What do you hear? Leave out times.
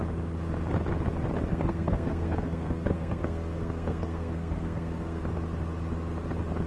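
Cessna 172's piston engine and propeller droning steadily, heard from inside the cabin in flight.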